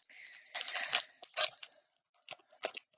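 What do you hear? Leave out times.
Trading cards being handled.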